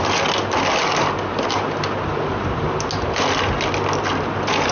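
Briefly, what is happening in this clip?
Small plastic toy kitchen utensils being handled and set down on a cloth.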